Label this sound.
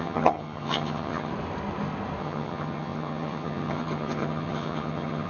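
knocks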